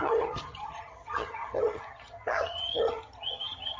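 Dogs of a pack barking, a string of short sharp barks at uneven spacing, about two a second.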